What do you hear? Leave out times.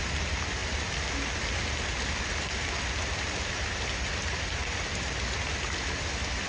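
Steady rain falling, with a steady low rumble underneath.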